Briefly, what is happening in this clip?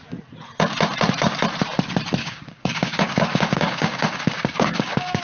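Blank-firing guns in a mock WWII firefight: long bursts of rapid automatic fire mixed with single shots, echoing across open ground, with short breaks between bursts.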